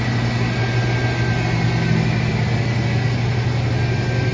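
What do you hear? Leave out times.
A steady low mechanical hum, like a motor or engine running at idle.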